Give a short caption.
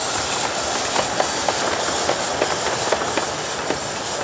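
10¼-inch gauge steam locomotive Waverley hauling a train of passenger coaches past and away.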